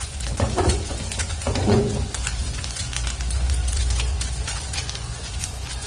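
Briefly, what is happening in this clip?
Small fish and green masala frying in an aluminium kadai on a gas burner: a steady sizzle with many sharp little crackles and pops.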